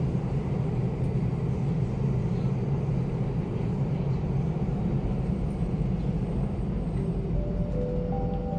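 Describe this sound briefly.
Bombardier Movia C951 metro train running, heard from inside the carriage.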